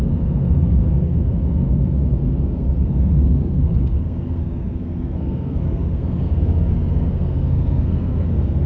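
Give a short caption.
Moving car's engine and tyre noise: a steady low rumble while driving.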